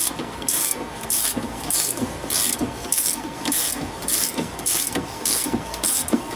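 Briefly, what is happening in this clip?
Hand ratchet with an extension clicking in short rasps on its back-swings as it runs down the rear shock's upper mount nut.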